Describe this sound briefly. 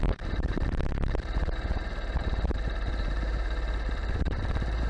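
Go-kart engine running steadily at low speed, heard from the rider's helmet.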